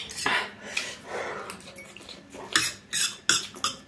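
Metal forks clinking and scraping on a serving tray as noodles are picked up, a string of short sharp clicks with the loudest ones near the end.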